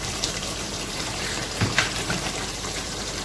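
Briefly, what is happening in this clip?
Pot of catfish and sorrel soup simmering on the stove: a steady low bubbling sizzle, with a few sharp light knocks scattered through it.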